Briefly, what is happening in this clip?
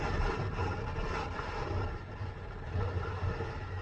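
Motorcycle engine running at road speed, mixed with wind and road noise on the bike-mounted microphone. The loudness swells and eases several times.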